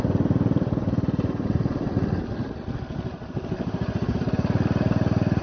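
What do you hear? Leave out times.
Motorcycle engine running steadily while riding.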